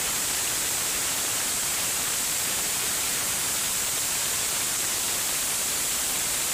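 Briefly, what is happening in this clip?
Mobile pneumatic grain conveyor running: a loud, steady rush of air from its blower as grain is sucked up the hose and blown through the pipe, a constant high hiss.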